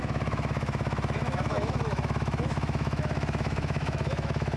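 Honda off-road race motorcycle's engine idling with a steady, rapid pulse during a pit refuel, with voices of the pit crew faintly behind it.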